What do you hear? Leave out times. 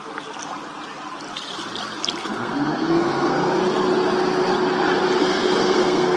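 Tug's engine running under load while towing.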